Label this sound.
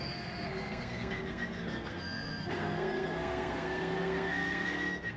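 race car engine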